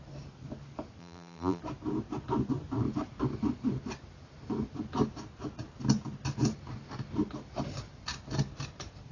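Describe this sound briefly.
A needle file rasping on the bare die-cast zinc-alloy cab of a Dinky Toys Bedford model truck. It starts as short, irregular scraping strokes with a few sharp clicks.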